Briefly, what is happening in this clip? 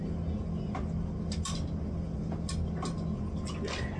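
A long-handled spoon stirring wort in a plastic fermenting bucket, clicking and tapping against the bucket's sides at irregular intervals, over a steady low hum.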